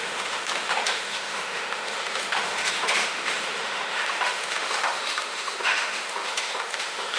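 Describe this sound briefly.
Cat eating wet food chunks from a plastic tub: faint, irregular smacking and clicking of chewing and licking, with a faint steady low hum beneath.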